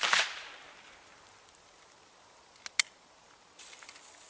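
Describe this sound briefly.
Two small old firecrackers from 1990 going off one after the other.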